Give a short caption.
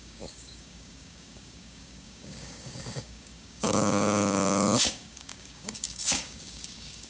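Dachshund giving two drawn-out low vocal calls to demand attention.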